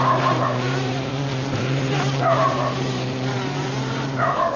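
A swarm of giant honey bees buzzing around their exposed comb, stirred up by the harvest: a steady low hum that cuts off abruptly near the end, followed by a couple of sharp clicks.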